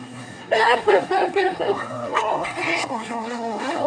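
An 8-week-old kitten squealing while eating treats. A quick run of short squeals starts under a second in, followed by several longer, drawn-out squeals, some sliding down in pitch.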